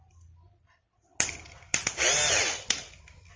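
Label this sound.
electric motor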